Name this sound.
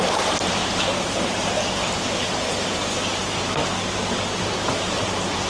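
running water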